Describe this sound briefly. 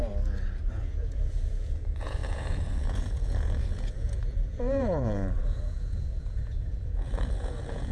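Passenger train running with a steady low rumble.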